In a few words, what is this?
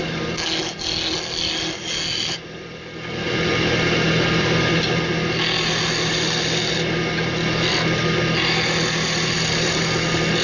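wood lathe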